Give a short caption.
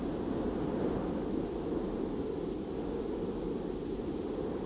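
Steady wind rushing, swelling in gusts a few times.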